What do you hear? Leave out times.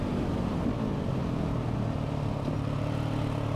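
KTM 690 SMC R supermoto's single-cylinder engine heard from onboard while riding.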